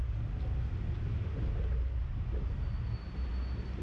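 City traffic noise heard from a moving bicycle on a wet street, under a heavy, steady wind rumble on the helmet-mounted camera.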